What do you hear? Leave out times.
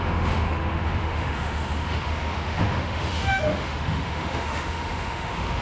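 Garbage truck engine running steadily as the truck drives.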